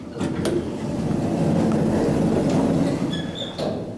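Elevator door mechanism: sharp clicks as the call button is pressed and the door releases, then the car door sliding open with a rumble that swells for about two seconds, ending with a brief high squeak and a click.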